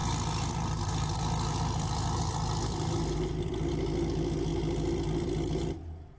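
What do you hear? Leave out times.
Supercharged V8 of a Cadillac CTS-V at full throttle: the revs climb, drop at each upshift and climb again through the gears.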